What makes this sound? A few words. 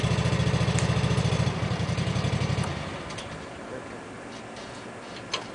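lawn mower engine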